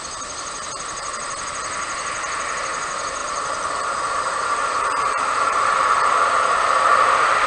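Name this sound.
insect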